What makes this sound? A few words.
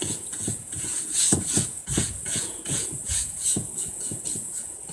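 paintbrush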